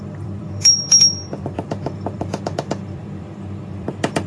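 Small metal differential gears and a plastic RC diff case being handled: two sharp, ringing clinks of metal against a ceramic mug about half a second in, then a run of light, quick clicks, and four clicks close together near the end.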